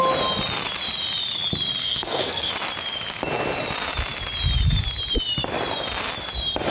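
Fireworks going off: a string of whistles each falling in pitch, with scattered sharp bangs and crackle and a deeper boom about four and a half seconds in.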